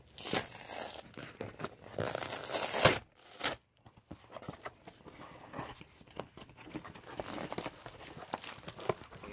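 A corrugated cardboard shipping box being torn open by hand: a short rip about half a second in and a longer one that stops sharply about three seconds in, then quieter rustling and scraping as the cardboard is handled.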